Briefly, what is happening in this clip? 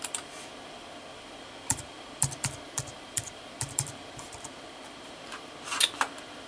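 Computer keyboard typing: a search term tapped out in short runs of key clicks.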